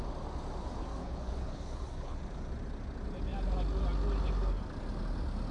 Gosselies, Rue Clément Ader, company race
People running near the airport.
Charleroi, Belgium, 21 October 2011, ~14:00